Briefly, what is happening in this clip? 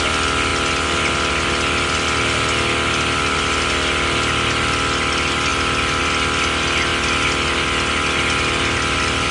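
Machinery running steadily: a constant hum made of many fixed tones, with a dense high hiss-like chatter above it that does not change.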